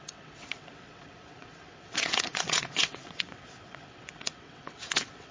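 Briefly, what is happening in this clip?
Clear plastic sleeves holding artist trading cards crinkling and rustling as they are handled, in short bursts.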